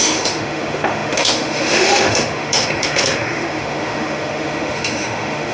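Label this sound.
cookware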